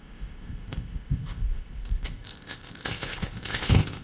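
Foil wrapper of a 2020-21 Upper Deck Extended Series hockey card pack being torn open by hand, crinkling and crackling. The crackling builds from about halfway in and is loudest in the last second and a half.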